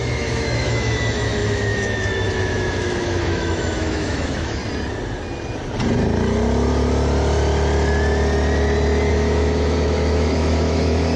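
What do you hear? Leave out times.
Quad bike engine running under way, its pitch rising and falling as the throttle is opened and eased off.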